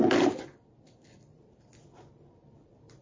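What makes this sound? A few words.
laptop keyboard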